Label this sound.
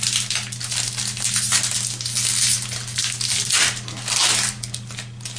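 card pack wrapper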